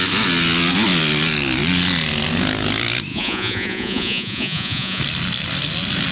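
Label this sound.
motocross motorcycles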